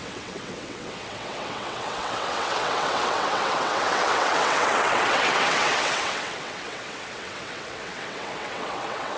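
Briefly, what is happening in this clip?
Ocean surf breaking and washing up a sandy beach.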